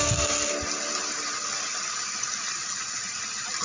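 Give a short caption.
Chopped taro sizzling in a metal wok over a wood fire, with a steady hiss.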